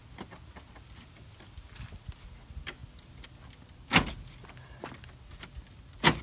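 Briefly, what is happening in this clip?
Plastic front grille of a B7 Volkswagen Passat being worked loose and pulled out: a string of irregular sharp plastic clicks and knocks as its slide-in retaining clips let go, with about six loud clacks among many faint ones.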